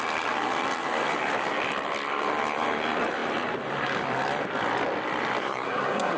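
Several racing quad (ATV) engines running hard at high revs as the quads climb and jump a motocross crest, the pitch rising and falling with the throttle.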